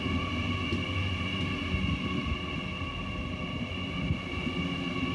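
Hyundai Rotem D set double-deck electric train passing along the platform. A steady whine of several high tones sits over a low rumble, with one short knock about four seconds in.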